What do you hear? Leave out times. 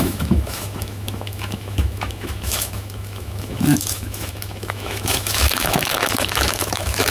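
A puppy nosing and pawing through the fabric flaps of a snuffle mat: soft, scattered rustling and crinkling.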